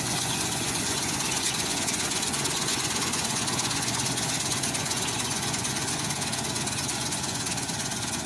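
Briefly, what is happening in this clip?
New Holland 8070 combine harvester running while cutting standing grain: a steady low diesel hum under the dense noise of its header and threshing machinery.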